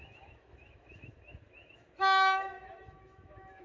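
Electric locomotive's horn giving one short blast just past halfway, a single steady note that dies away over about a second.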